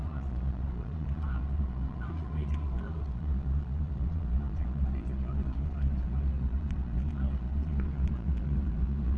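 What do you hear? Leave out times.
MTR South Island Line train running through a tunnel, heard from inside the car: a steady low rumble of wheels on track.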